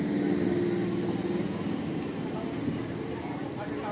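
Electric multiple-unit suburban local train moving past close by as it pulls out of a station: a steady motor hum under the rumble of wheels on the rails, easing slightly near the end.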